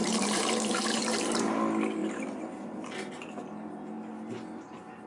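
Kitchen tap running water into the sink, shut off about two seconds in, followed by a few light clicks.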